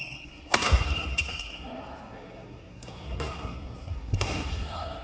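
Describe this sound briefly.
Badminton rackets striking a shuttlecock in repeated sharp cracks through a doubles rally, echoing in a large gym. Court shoes squeak briefly on the wooden floor and footfalls thud between the shots.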